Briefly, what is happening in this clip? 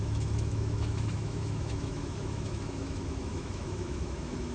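Low rumble of a moving vehicle's engine and tyres heard from inside the cabin, its pitch rising and falling with speed. Late on there is a short hiss.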